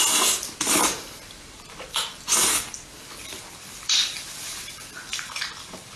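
Wet sucking and chewing sounds of a person eating braised chicken feet, in short bursts with pauses between, including a sharper click about four seconds in.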